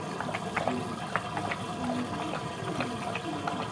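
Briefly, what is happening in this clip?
Labrador retriever lapping liquid from a stainless steel bowl: a continuous run of quick, irregular wet laps and slurps with metallic bowl clinks.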